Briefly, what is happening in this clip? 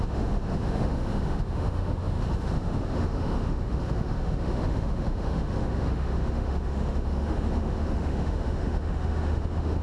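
Honda XRE300's single-cylinder four-stroke engine running steadily as the motorcycle rides along, with wind rushing over the microphone.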